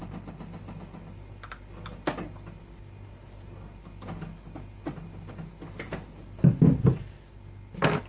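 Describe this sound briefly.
A series of knocks and thuds as soap-making equipment is handled on a bench.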